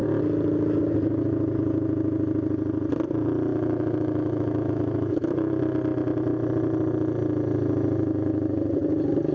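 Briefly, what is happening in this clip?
Honda motorcycle engine with an open exhaust, ridden on the road: the pitch climbs as it accelerates and drops sharply at each of several gear changes.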